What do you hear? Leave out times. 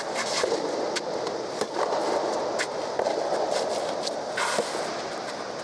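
Soft tennis rally.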